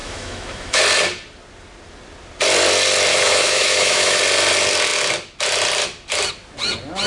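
Cordless impact hammering on the bottom Allen bolt of a dirt bike fork leg to break it loose. There is a short burst about half a second in, then a longer burst of nearly three seconds.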